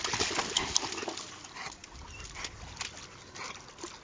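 A dog whining, loudest in the first second or so, then quieter.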